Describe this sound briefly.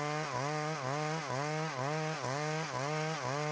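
Stihl MS 382 two-stroke chainsaw ripping lengthwise along a log under full throttle.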